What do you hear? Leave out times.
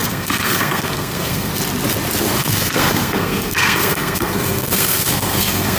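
Packing noise: plastic film rustling and crinkling, and bamboo pizza peels knocking and clattering as they are handled, in irregular short bursts over a steady low hum.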